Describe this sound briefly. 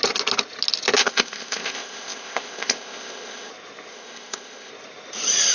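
Corded angle grinder clamped in a wooden jig, grinding the round end of a steel bolt square.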